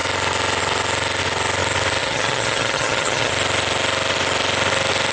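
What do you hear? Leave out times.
Microcosm M12 miniature gas engine running steadily, a fast continuous mechanical beat.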